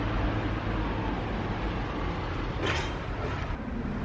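Loud, steady low rumble of a large road vehicle's engine running close by, with traffic noise over it and a brief swell of hiss about three seconds in.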